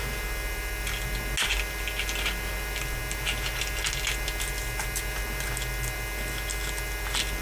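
Scattered small clicks and rustles of a taped cardboard package being worked open by hand, with one sharp click about one and a half seconds in, over a steady low hum.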